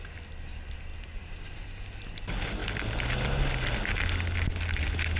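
A Mitsubishi Lancer Evolution X driving and sliding through snow: a steady low engine hum, joined about halfway by a louder crackling of tyres and snow with the engine revving up and back down. A single sharp knock comes just before the end.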